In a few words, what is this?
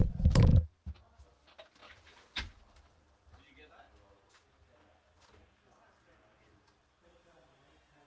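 thump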